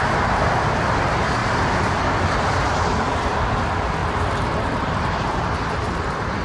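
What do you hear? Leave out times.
Jet engines of a taxiing Boeing 757 at low power, a steady rushing drone with no change in level.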